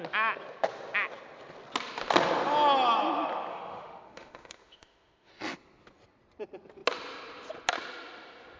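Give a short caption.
Skateboards knocking and clattering on a concrete floor, with sharp pops and landings scattered through, between bursts of voices.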